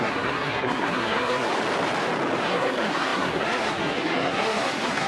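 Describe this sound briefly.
Steady rush of wind on the microphone mixed with the running of an alpine coaster sled along its tubular steel rails during a fast descent.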